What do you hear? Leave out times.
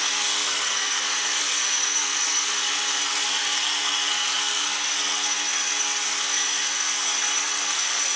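Homemade CNC machine running.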